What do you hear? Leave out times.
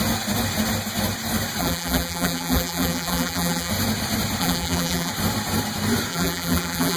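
Twin-turbo Ford 4.6 two-valve V8 with MMR Stage 3 turbo cams idling steadily, its exhaust note pulsing in a quick, even rhythm with no revving.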